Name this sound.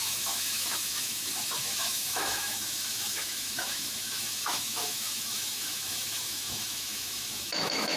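cookware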